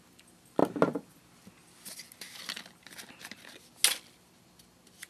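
A small painted wooden box is set down on a craft table with a couple of knocks, then scraping and rustling as it is handled. About four seconds in there is a sharp click as a paintbrush is laid down among loose metal embellishments.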